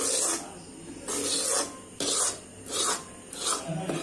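About six rasping strokes of a spatula scraping through sticky hot jaggery-and-peanut chikki mixture, each under half a second, with short pauses between.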